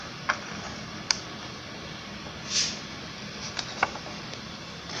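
Light handling noise: a few scattered short clicks and one brief rustle over steady background hiss, as a sheet of paper is held and shifted in front of the beam.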